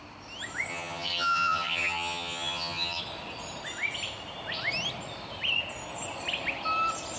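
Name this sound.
bird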